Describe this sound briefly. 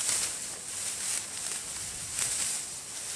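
Dry dead grass rustling and crackling as it is grabbed and pulled up by hand, in several louder surges of handfuls.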